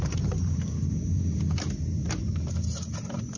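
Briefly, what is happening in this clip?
Metallic clicks and jangling at a door's lever handle and lock as it is worked.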